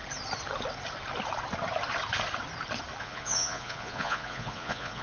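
Shallow stream trickling over stones, with footsteps splashing through the water now and then.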